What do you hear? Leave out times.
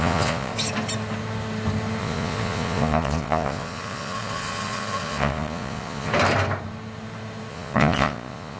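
Caterpillar 963C track loader's diesel engine running steadily as the machine works, its pitch shifting slightly with load.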